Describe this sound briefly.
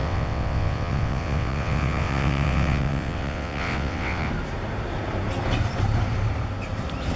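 A diesel coach bus's engine running as it manoeuvres and drives closer, growing louder.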